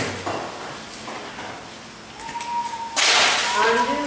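Soft handling knocks from a rope and metal ring being worked during a ring-on-rope magic trick, then a sudden sharp whoosh-like burst a little after three seconds, followed by audience voices starting up.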